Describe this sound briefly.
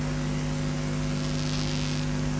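Steady electrical mains hum with a constant background hiss, no speech.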